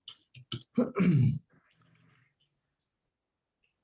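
A few soft keyboard clicks, then a person clearing their throat about a second in.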